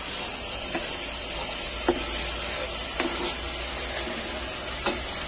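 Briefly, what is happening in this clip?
Onions and ginger-garlic paste sizzling steadily in hot oil in an aluminium pressure cooker as chopped tomatoes are scraped in and stirred. A few sharp clicks from metal utensils hitting the pot and cutting board.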